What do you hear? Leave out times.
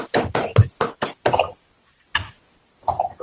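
Brief scattered hand claps from a few listeners, heard through video-call audio.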